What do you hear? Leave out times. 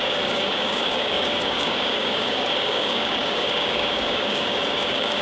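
Steady, loud machinery noise in a forge shop: a constant high whine over a lower hum, with no hammer blows.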